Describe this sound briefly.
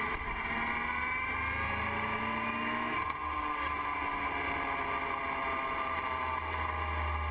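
Motorcycle engine heard from an onboard camera, pulling away and accelerating through several gear changes, its pitch rising and dropping back at each shift.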